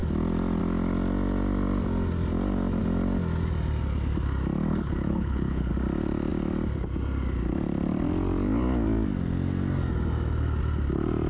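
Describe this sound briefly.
A vehicle engine running continuously under load, its pitch climbing and dropping several times as it is revved and eased off.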